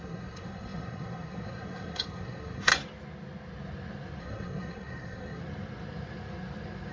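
Dal-batter dumplings gently frying in oil on medium-low heat: a faint, even sizzle over a steady low rumble, with a sharp click about two and a half seconds in and a smaller one just before it.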